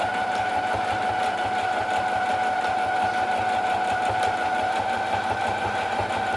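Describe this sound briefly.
Computerised household sewing machine stitching fabric: a steady motor whine with rapid needle strokes, creeping slightly higher in pitch as it runs.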